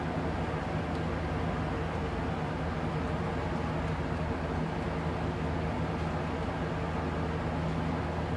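Electric fans running: a steady rush of air noise with a low, even hum.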